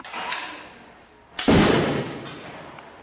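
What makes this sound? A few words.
bang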